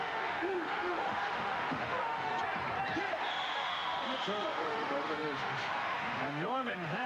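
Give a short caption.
Basketball being dribbled on a hardwood court under the steady shouting and chatter of an arena crowd, heard through an old broadcast tape recording.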